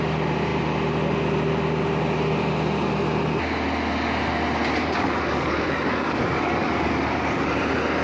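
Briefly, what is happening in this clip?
Diesel engine of a Tata Hitachi EX200LC crawler excavator running steadily.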